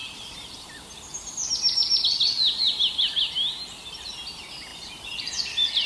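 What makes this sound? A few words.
songbird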